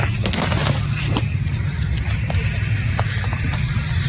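Buck Bomb aerosol scent can locked down and emptying itself: a steady spray hiss, with a few sharp clicks in the first second and a half.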